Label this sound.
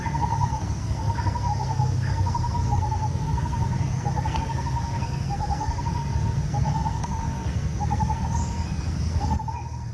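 bird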